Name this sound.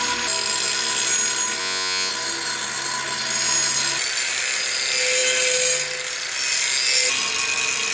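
angle grinder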